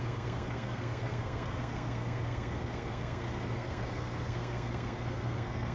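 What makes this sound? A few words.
telehandler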